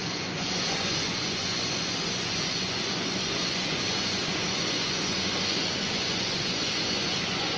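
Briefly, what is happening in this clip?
Large lathe running while its tool cuts a big stainless steel ring: a loud, steady, hissing machine noise.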